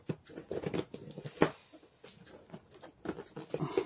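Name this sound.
packaging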